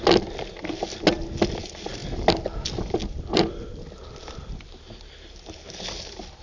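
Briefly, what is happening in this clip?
Bicycle rattling and clattering over a rough dirt trail, its knobby tyre crunching through dry leaves and twigs, with irregular sharp knocks from the bumps.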